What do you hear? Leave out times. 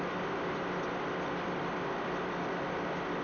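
Old Meadows circular sawmill running: the big blade spins with a steady mechanical drone.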